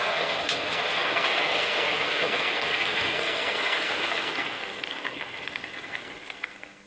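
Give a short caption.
OO gauge model train running on the layout.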